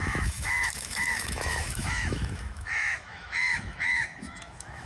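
A crow cawing repeatedly, about eight short caws over the first four seconds, with a couple of sharp clicks about one and two seconds in.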